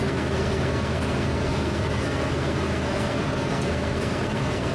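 Steady drone of a city bus's engine and road noise heard inside the passenger cabin, a constant low hum under an even hiss.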